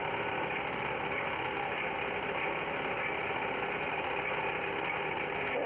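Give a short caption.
Steady mechanical hum of a running electric pedestal fan.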